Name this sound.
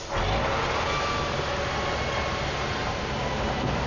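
truck engine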